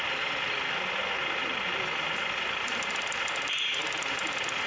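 Scale RC lorry's engine-sound module playing a diesel engine running steadily through its speakers. A fast, regular high ticking joins in for about two seconds near the end.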